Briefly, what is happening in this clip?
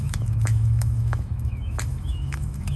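Hands packing potting soil into a cut-down plastic water bottle: scattered sharp clicks and crackles of plastic and soil.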